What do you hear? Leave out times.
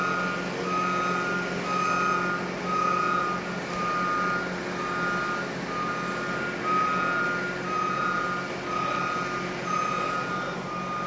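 Backup alarms on heavy vehicles beeping over and over.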